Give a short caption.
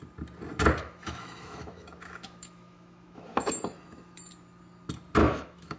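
Steel pizza cutter wheel chopping and pressing a maple leaf cookie against a wooden cutting board: irregular sharp knocks of the blade hitting the wood, with the cookie cracking and crunching.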